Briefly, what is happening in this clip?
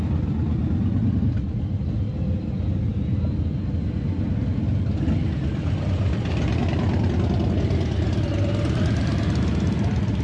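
Motorcycle engines running as bikes ride past, a steady low rumble.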